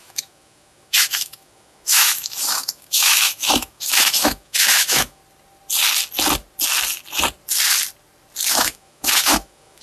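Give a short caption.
Crunchy, bubbly slime packed with foam cubes and small beads, squished and kneaded by hand: bursts of crackling, popping and crunching with short silent gaps.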